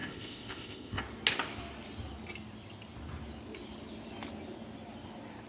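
A few sharp knocks or snaps, the loudest about a second in, over a quiet outdoor background with no saw running.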